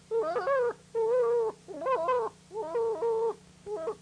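A baby crying in a run of short wails, each about half a second long, with a steady low hum from the old soundtrack underneath.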